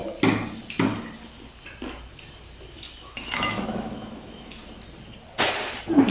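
A metal spoon knocking and scraping against a bowl while someone eats, about five short clinks and scrapes spread over a few seconds.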